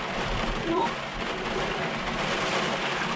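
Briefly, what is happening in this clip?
Rain pattering steadily on the glass and roof of an excavator cab.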